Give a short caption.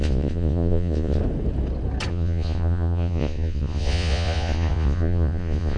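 Fishing boat's engine running steadily under wind and sea noise.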